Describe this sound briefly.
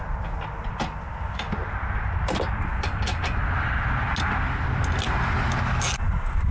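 Ratchet and spark-plug socket refitting the spark plugs in a Yamaha Phaser II two-stroke engine.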